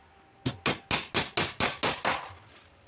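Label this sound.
hammer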